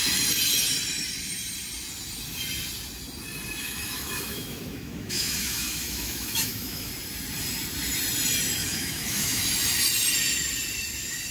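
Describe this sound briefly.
Freight train cars rolling past with a steady low rumble, their wheels squealing against the rails in high tones that come and go.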